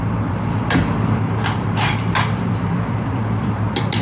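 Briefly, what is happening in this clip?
Egg cracked against the rim of a bowl with two sharp knocks.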